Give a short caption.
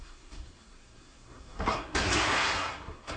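Kitchen cabinet being rummaged for a wire cooling rack.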